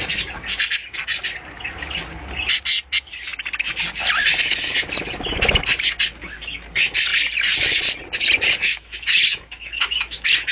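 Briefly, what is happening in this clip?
A group of budgerigars chattering: rapid warbles, clicks and squawks, near-continuous.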